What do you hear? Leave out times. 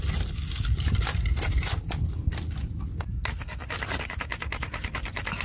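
Bare hands scraping and scooping through dry soil and ash, with many sharp clicks and snaps as dry sticks are moved and laid over a fire pit.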